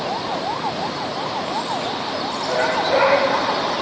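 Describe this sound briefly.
Emergency vehicle siren in a fast yelp.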